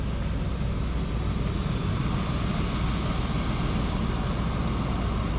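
Steady low rumble and hiss of a rainy street.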